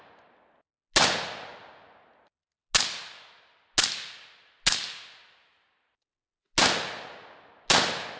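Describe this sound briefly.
Suppressed 5.56 AR-15 carbine fired through an AB Suppressor A-10 Warthog.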